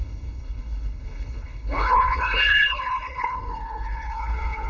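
Cat giving one long meow about one and a half seconds in, sweeping up sharply at the start and then sliding slowly down in pitch for about three seconds before being cut off abruptly, over a steady low hum.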